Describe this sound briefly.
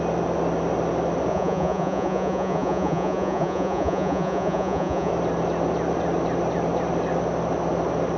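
An engine running steadily with a constant low hum, unchanging throughout.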